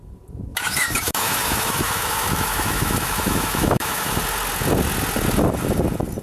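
A 1997 Honda 1.5-litre petrol four-cylinder engine, powered only by a portable jump starter with the car battery disconnected, cranks for a moment and catches almost at once. It then runs steadily and eases off near the end.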